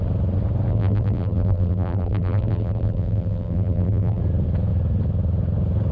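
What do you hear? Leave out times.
Motorcycle engine running steadily while under way.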